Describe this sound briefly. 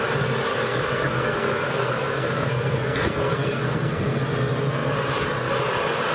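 Handheld propane torch running steadily, its flame aimed into the firewood in a smoker's firebox to light the fire.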